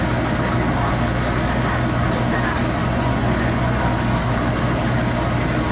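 Kitchen faucet running steadily into a stainless steel sink while hair dye is rinsed out by hand.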